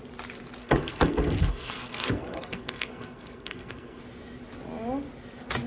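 Pokémon foil booster packs being shuffled in the hands and knocked down on a cloth-covered table: crinkling wrappers and a few sharp taps, loudest a little over half a second in, with another click near the end.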